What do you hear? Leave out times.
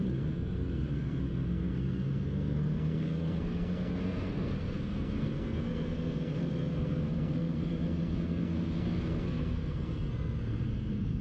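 Sport motorcycle engine running under way, its note rising and falling with the throttle and gear changes, with steady wind rush over the helmet-camera microphone.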